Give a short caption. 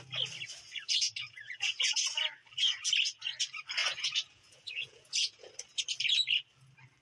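A flock of budgerigars chattering.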